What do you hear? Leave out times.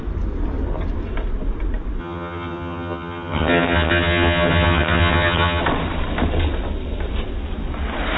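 Mountain bike ridden on a dirt jump trail: tyres on dirt and leaf litter with rattling and clicking from the bike.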